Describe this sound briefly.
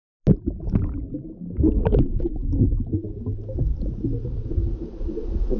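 Water sloshing and gurgling, heard underwater through a waterproof action-camera housing.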